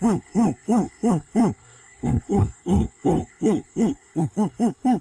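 A man's voice making short, pitched 'ho-ho' sounds from the belly, about three a second, with a brief pause about one and a half seconds in: a deliberate rhythmic laugh done as a vocal exercise.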